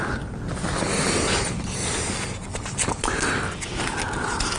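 Nylon backpack straps and pack fabric rustling as loose strap ends are handled and rolled up, with a few light clicks about three seconds in.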